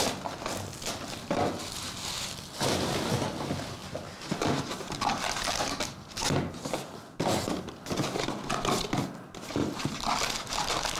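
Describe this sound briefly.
Foil-wrapped Donruss Elite basketball card packs crinkling and rustling as they are pulled out of their cardboard boxes and stacked, with sharp tearing sounds as the boxes are opened. The rustles and clicks come thick and irregular throughout.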